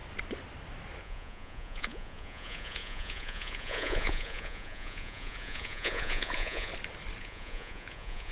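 Spinning reel being wound in as a lure is retrieved, with water splashing near the boat, louder about three and a half and six seconds in, where a small pike swirls at the lure.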